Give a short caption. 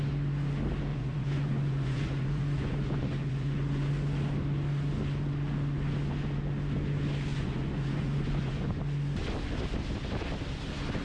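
A boat's engine running at a steady hum, with wind buffeting the microphone and the wash of water around the hull.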